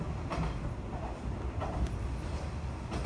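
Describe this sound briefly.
Kanto Railway KiHa 2400 diesel railcar running, heard from inside the car: a steady low rumble of engine and wheels, with frequent sharp clicks and knocks of the wheels over rail joints.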